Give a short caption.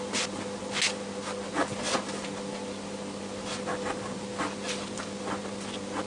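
Scattered short scratches and light taps of a fine brush and fineliner working on watercolour paper, a few at a time with gaps between, over a steady low hum.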